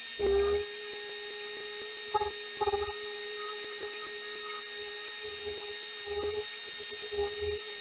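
Random orbital sander running steadily with a high whine, sanding the worn old finish off a wooden cedar chest. A louder low scuffing comes a few times as the pad is worked over the wood.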